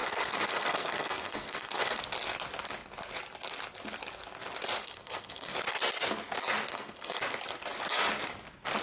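Clear plastic packaging bag crinkling as hands peel off its sealing sticker and open it. The crackling is irregular, with a few sharper crackles in the second half.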